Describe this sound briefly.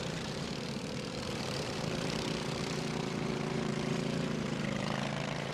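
Several riding lawn mower engines running together as the mowers drive and push against each other in mud.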